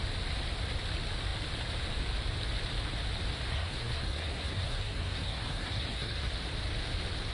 燕潭, 臺南公園, Tainan City - Sitting next to the pool
Sitting next to the pool, Traffic sound
Tainan City, Taiwan